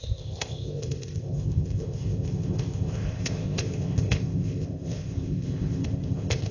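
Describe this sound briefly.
Hands working electrical wires into the terminals of a plastic wall socket: scattered sharp clicks and small taps over a steady low background rumble.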